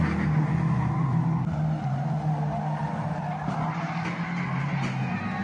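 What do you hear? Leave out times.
Several saloon stock car engines running hard as the cars race round a bend, with tyre noise from cars sliding.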